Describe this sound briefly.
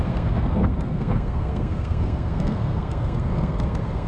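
Wind and road noise from riding along a road on a moving vehicle.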